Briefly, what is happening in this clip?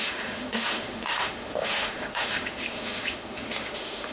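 A utensil scraping and tapping against a frying pan as stir-fried shiitake and leeks are pushed out onto a plate.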